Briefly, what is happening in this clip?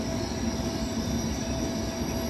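Intercity passenger train's steel wheels squealing on the rails as the coaches roll slowly through the station, several shrill tones at once over a low rumble.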